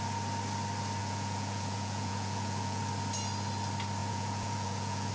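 Steady machine hum over an even hiss, unchanging throughout, with one faint click about three seconds in.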